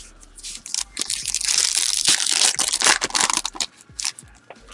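Foil wrapper of a trading-card pack being torn open and crinkled, a dense crackle that is loudest in the middle, followed by a few light ticks.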